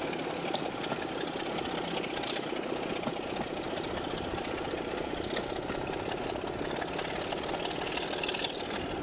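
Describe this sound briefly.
Class 26 diesel locomotive's Sulzer six-cylinder engine running under power at the head of the train, heard from an open carriage window along with steady wheel and rail noise.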